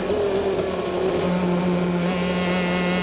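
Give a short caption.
Two-stroke Honda superkart engines running hard at racing speed, a steady high-revving note.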